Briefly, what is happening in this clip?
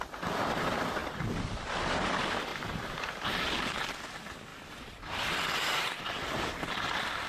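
Skis scraping over hard, icy piste in a run of turns, each turn a swell of scraping noise that rises and fades.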